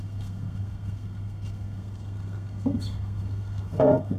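Manual toothbrush scrubbing teeth, a faint scratchy brushing over a low steady hum, broken about four seconds in by a brief louder throat or mouth sound.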